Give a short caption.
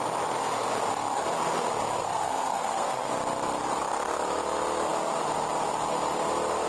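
Motorcycle engine running under way on a winding climb, its revs rising and dropping again and again through gear changes and bends, over a steady rushing noise at the mirror-mounted microphone.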